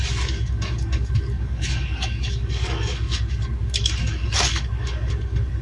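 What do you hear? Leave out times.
Hands pressing and turning a salmon patty in a plate of dry shake-and-bake crumb coating: soft scraping and rustling in short bursts.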